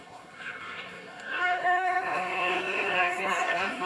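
Arena timer horn sounding one long steady note, starting about one and a half seconds in and lasting about two and a half seconds: the signal for the end of a polo chukker.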